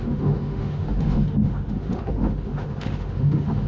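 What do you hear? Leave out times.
Low rumble of wind and water aboard a small fishing boat, with a few sharp knocks scattered through it.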